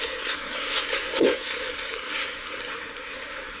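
Clear plastic bag crinkling and rustling as a mask wrapped in it is handled and lifted, with small crackles and one sharp knock about one and a half seconds in.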